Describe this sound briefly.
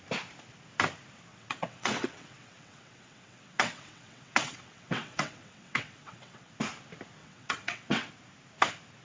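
Dry bamboo stems cracking and knocking as they are broken off and pulled loose from a bamboo clump.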